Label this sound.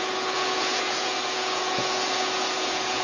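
vacuum cleaner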